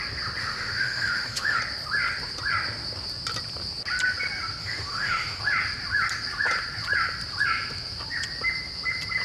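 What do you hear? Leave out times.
Forest ambience: a steady high insect drone, with a bird calling in long runs of quick repeated notes that pause briefly now and then.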